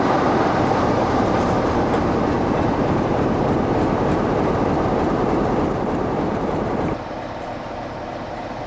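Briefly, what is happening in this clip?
Class 47 diesel-electric locomotive's Sulzer twelve-cylinder engine running as the locomotive draws close and passes, growing louder, with scattered sharp clicks.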